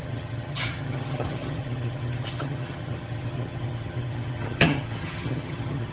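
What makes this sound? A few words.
miter saw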